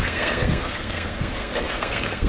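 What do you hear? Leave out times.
Mountain bike riding over a dirt trail, heard as wind buffeting the camera microphone together with rolling trail noise, surging unevenly in gusts.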